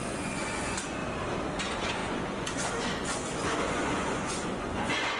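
Car body assembly line machinery: a steady factory din, with frequent short, sharp sounds over it.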